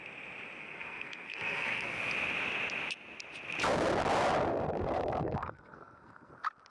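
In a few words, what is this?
ocean waves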